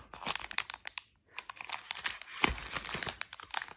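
Plastic wrapping of baby wet-wipe packs crinkling as the packs are handled, in two stretches of dense crackling with a short break about one and a half seconds in.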